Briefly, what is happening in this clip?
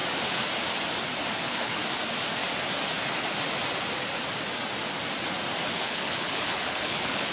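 Steady rush of churning whitewater from a standing river wave.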